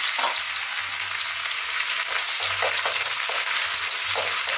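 Sliced onions and chopped celery sizzling loudly in very hot oil in a wok, with a wooden spatula scraping and knocking against the pan as it stirs them through.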